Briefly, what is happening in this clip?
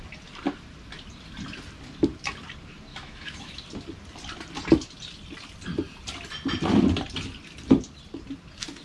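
A large octopus being rubbed and squeezed by hand in a plastic bucket of water to work off its slime: wet squelching and sloshing with irregular short slaps.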